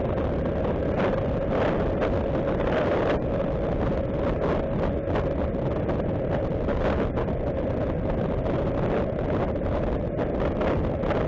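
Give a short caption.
Motorcycle riding at about 50 km/h.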